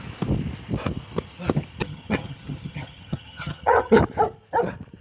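Hurried footsteps and rustling, about three steps a second, then a dog barks several times in short, loud barks from about three and a half seconds in.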